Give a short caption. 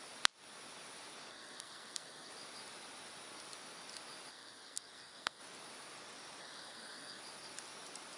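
Hardwood campfire crackling with scattered sharp pops.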